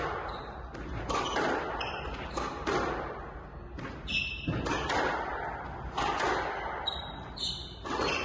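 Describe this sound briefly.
Squash rally.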